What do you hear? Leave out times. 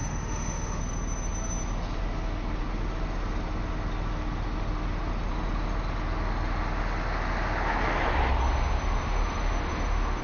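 Street traffic rumbling steadily.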